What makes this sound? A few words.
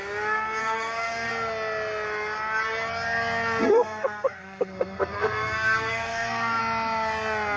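RC plane engine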